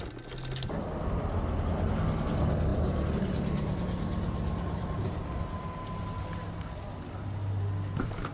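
A mountain bike rattling over cobblestones for about a second. After a sudden change there is steady riding and traffic noise: a motor vehicle's low engine rumble mixed with road and wind noise, with a faint thin steady whine near the middle.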